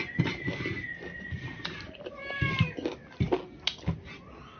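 Two high, wavering animal-like cries, a drawn-out one about half a second in and a shorter falling one about two and a half seconds in, with a faint third near the end. Under them are scattered clicks and smacks of eating by hand from a steel plate.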